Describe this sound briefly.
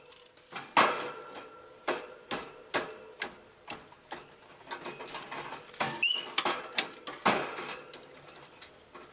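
Green-cheeked conure attacking a pinecone on the cage's wire floor grate: rapid irregular clicks, knocks and rattles as the cone is bitten and banged against the wires, with several longer rustling scrapes.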